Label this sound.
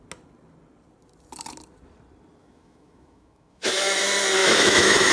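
blender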